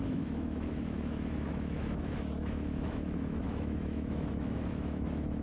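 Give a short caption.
Dirt bike's single-cylinder four-stroke engine running at riding speed along a dirt road, its pitch shifting with the throttle.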